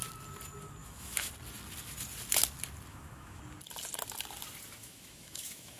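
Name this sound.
squeezing leaves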